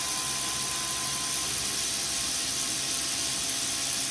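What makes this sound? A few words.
milling machine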